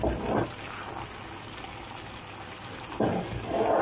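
A spatula stirring braised cabbage and chicken giblets in a frying pan: two short bouts of stirring, just after the start and again about three seconds in, over a faint simmer.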